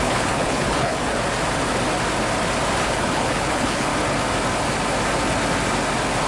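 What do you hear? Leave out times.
Dodge Power Wagon's 360 cubic-inch V8 running steadily on wood gas from a gasifier, just after starting on choke, with a loud, even rushing noise over the engine sound.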